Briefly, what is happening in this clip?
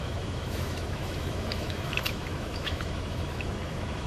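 Steady low rumble of background noise.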